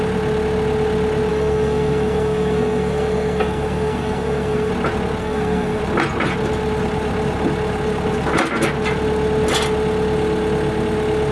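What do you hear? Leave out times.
A Takeuchi TL150 compact track loader's diesel engine runs steadily while its forks handle sawn pine timbers, with a few sharp knocks of wood and metal.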